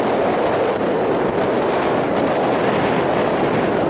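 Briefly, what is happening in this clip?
Rough surf breaking and washing up a sandy beach in strong wind: a steady, unbroken roar, with wind on the microphone.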